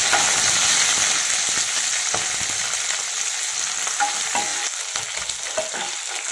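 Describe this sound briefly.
Green chillies sizzling as they fry in hot oil in a nonstick kadai.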